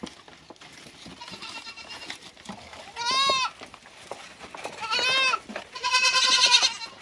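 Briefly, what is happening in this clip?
Goat kids bleating.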